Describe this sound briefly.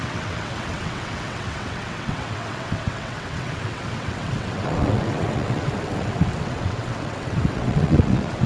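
Steady heavy rain with car tyres hissing through water on a wet street.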